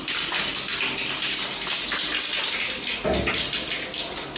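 Running water splashing onto a wet dog's coat and into a stainless-steel dog-wash tub as the dog is rinsed, with one short low knock about two-thirds of the way through.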